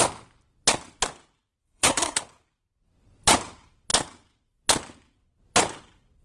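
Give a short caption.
Handgun shots from several shooters firing at will.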